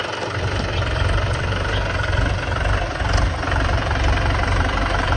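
Mahindra tractor's diesel engine running at a low, steady throttle, its low pulsing rumble growing stronger about half a second in as the tractor approaches.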